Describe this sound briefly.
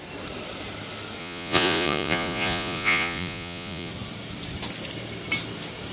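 Cast iron manhole step clanking.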